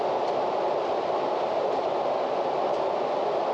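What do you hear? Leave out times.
Cordless Ryobi driver's motor whining under load in two long runs.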